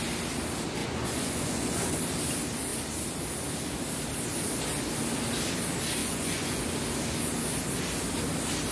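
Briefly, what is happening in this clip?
Paint spray gun hissing steadily as it sprays.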